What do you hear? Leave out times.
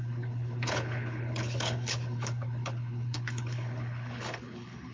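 Plastic clicks and handling of a DVD case and disc.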